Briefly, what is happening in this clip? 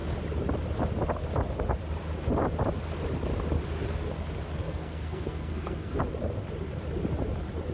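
Wind buffeting the microphone over water rushing along a boat's hull.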